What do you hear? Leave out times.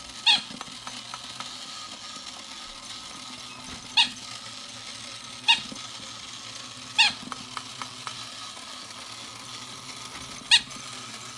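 Battery-operated Trumpet Monkey toy running.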